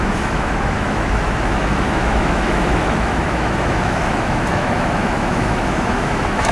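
Diesel engine of a large intercity coach running low and steady as the bus creeps forward at close range, an even rumble with no sharp exhaust pops.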